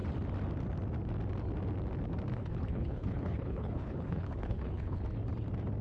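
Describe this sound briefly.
A vehicle engine running steadily on the move under a strong rush of wind on the microphone.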